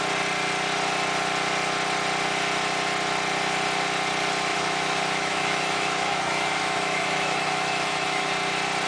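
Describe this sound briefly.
Portable gasoline generator running steadily at an even speed close by, powering a MIG welder.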